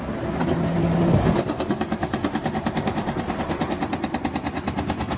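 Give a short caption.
Hydraulic breaker hammer on an excavator pounding the stone of an arch bridge: a long run of fast, machine-like blows, broken by two short pauses.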